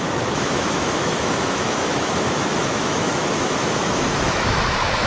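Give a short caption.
River water rushing steadily over a shallow low-water crossing.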